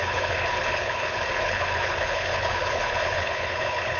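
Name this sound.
lathe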